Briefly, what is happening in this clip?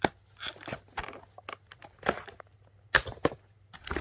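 Doll packaging being opened by hand: many short sharp clicks and snips as the ties holding the doll in its box are cut, and packaging tearing and crinkling.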